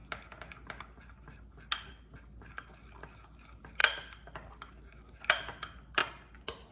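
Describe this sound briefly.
Metal spoon stirring a thick honey mixture in a glass bowl, clinking irregularly against the glass.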